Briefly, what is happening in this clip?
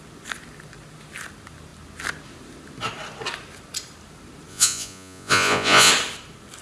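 Slime and soft plastic slime tubs being squeezed and handled: scattered crinkly clicks and crunches.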